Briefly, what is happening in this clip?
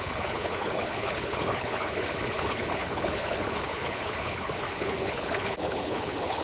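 River water rushing and splashing over stones in a shallow, fast run.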